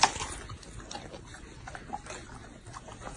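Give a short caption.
Golden retrievers chewing and crunching raw vegetables, with many short crisp crunches as they bite into a sweet potato, sugarcane and romanesco broccoli.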